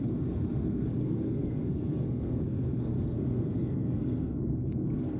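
Jet airliner cabin noise in flight: the engines and the airflow make an even, steady drone, strongest in the low range.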